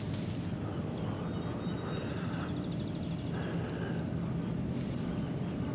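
Steady low outdoor background rumble, with a faint rapid ticking for about a second starting around two seconds in.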